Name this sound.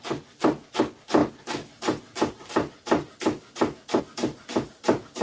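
knife chopping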